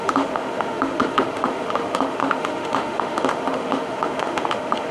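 Fingers crumbling freeze-dried mayonnaise-substitute cubes into powder in a small plastic tub: irregular light clicks and crackles, several a second.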